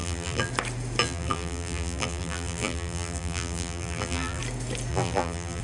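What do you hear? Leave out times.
Wooden spoon stirring and scooping rice in a ceramic bowl: scattered light knocks and scrapes against the bowl, over a steady low hum.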